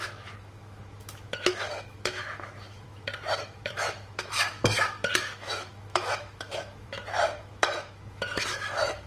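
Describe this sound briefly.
A spoon scraping and tapping against a pan as a wet, chunky lentil-and-tomato mix is scraped out into a glass baking dish: a run of irregular scrapes and knocks. A steady low hum runs underneath.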